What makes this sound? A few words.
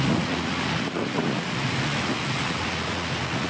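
ferry engine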